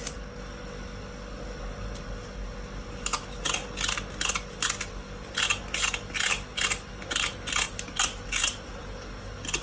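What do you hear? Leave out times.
A small kitchen knife scraping and cutting the skin off a knobbly root tuber held in the hand: a series of short, irregular scraping strokes, over a faint steady hum.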